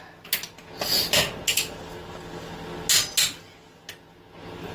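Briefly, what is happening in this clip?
Click-type torque wrench on car lug nuts, snapping with sharp clicks as each nut reaches the set 110 foot-pounds.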